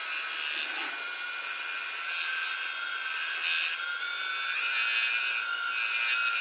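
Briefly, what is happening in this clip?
Wood lathe running with a steady high whine from its variable-speed motor while a cloth is held against the spinning elm platter to buff in an oil-and-shellac finish.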